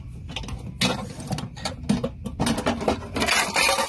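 Metal ammo can being unlatched and opened: a run of sharp metallic clicks, clanks and scrapes, starting about a second in and loudest near the end.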